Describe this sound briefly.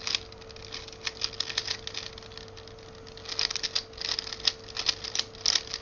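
Plastic 3x3 Rubik's cube being turned fast by hand: rapid clicking and clacking of the layers in flurries of turns, with short pauses between them.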